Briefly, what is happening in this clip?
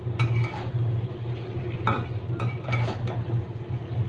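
Pigeon curry frying in an aluminium karahi while a metal spatula stirs and scrapes it.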